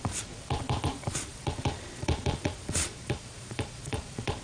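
Stylus tip tapping and sliding on a tablet screen during handwriting: irregular sharp clicks, about three a second, with a couple of brief scratchy swishes.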